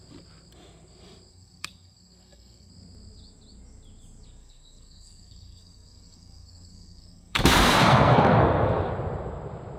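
A .62-caliber flintlock smoothbore fires once, about seven and a half seconds in, on a 95-grain charge of Goex 2F black powder behind a patched round ball: one loud shot whose boom dies away over two to three seconds. A single sharp click comes about one and a half seconds in.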